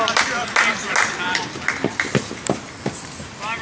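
Spectators' voices calling out indistinctly, with scattered sharp clicks; it quietens after about two seconds.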